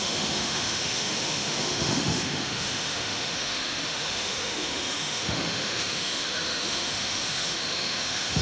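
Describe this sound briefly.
Steady hiss and hum of running factory machinery, with a few short metal knocks from tools being handled on the machine's cutting die.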